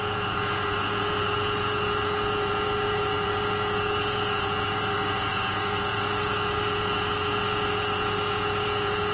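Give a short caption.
Comec valve refacing machine running steadily, its grinding stone refacing an exhaust valve.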